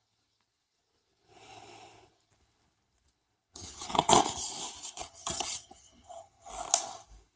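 Pages of a hardcover picture book being turned by hand: the stiff paper rustles and swishes in several separate strokes, starting about one and a half seconds in, the loudest a little after the middle.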